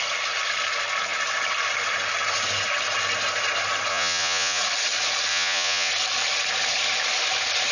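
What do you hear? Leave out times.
Ginger-garlic paste frying in hot oil in an aluminium pot.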